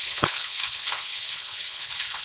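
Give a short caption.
Shallots, garlic and dried anchovies sizzling in a little oil in a wok, with a metal spatula scraping and clicking against the pan as they are stirred.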